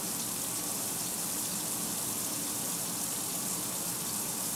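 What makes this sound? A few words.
washing machine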